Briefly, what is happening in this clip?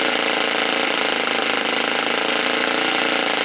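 Home-built water-cooled twin-cylinder engine made from two Saito 91 four-stroke model engines, running steadily at a steady mid speed. Its pitch wavers slightly now and then.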